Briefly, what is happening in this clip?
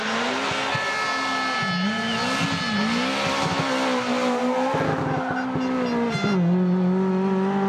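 Historic rally cars' engines revving hard through a corner, the pitch climbing and dropping again and again with the gear changes as car after car goes through.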